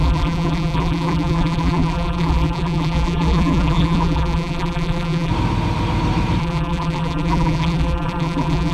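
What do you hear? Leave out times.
Engine of a truck-mounted crane running steadily at a constant speed.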